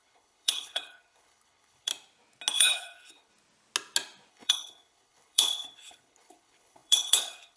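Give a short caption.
Metal utensil clinking against a stainless steel mixer-grinder jar as mango pieces are put in.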